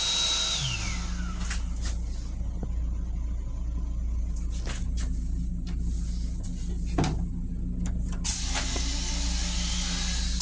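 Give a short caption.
In an M7 railcar restroom.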